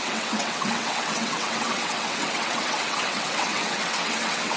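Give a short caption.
Steady rain falling, an even hiss that holds without change.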